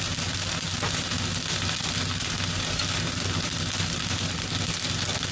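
Fried rice noodles sizzling and crackling in a stainless steel pan as they reheat on the stove, a sound the cook takes as the sign they are done. A steady low hum runs underneath.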